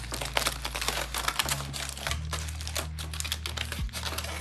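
Aluminium foil crinkling and crackling as a burger's foil wrapper is unfolded by hand, a dense run of small crackles throughout.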